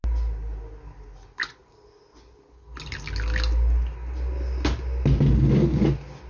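Liquid dripping and splashing into a bowl of tomato sauce and spices, with a few sharp knocks and low handling bumps.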